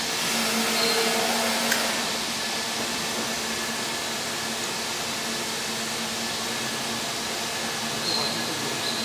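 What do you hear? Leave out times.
Scorpion 5100 wide-format inkjet printer with Konica 1024 print heads running as it prints.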